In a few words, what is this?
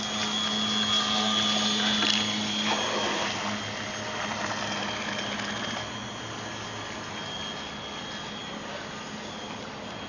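model boat motor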